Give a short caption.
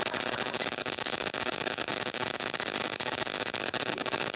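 A man's voice lecturing into a microphone, nearly buried under loud, steady hiss.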